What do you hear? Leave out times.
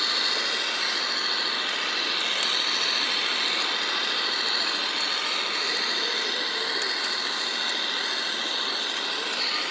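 A 1:14.5-scale RC Mercedes-Benz SK 3544 8x8 dump truck running as it drives, a steady high-pitched whine and hiss.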